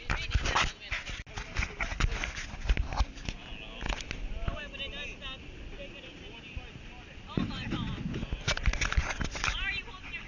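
Indistinct nearby voices mixed with a run of sharp knocks and clicks, the loudest in the first second and again in the last two seconds.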